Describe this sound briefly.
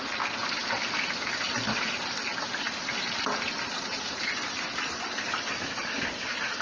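Water running from a kitchen tap into a stainless steel sink as things are rinsed by hand, with a few sharp clinks of dishware.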